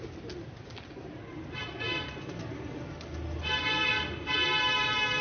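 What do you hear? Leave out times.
Domestic pigeons cooing, with a vehicle horn sounding over them.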